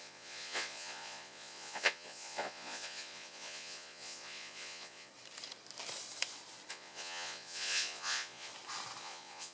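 Small cardboard product box being handled and turned over in the hands: fingers rubbing and tapping on the cardboard, with scattered light clicks and rustles. The sharpest click comes about two seconds in, and a longer rustle a little before the end.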